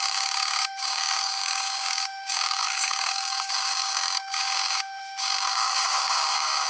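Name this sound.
sandpaper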